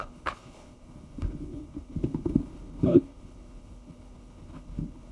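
Handling of a paperback book: soft paper rustles and light taps as fingers move over the cover and the book is laid on a carpet. There is a brief pitched sound about three seconds in, and a faint steady hum underneath.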